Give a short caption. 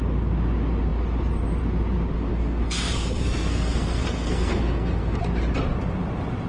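Nishitetsu electric commuter train standing at a station, its running equipment giving a steady low rumble and hum.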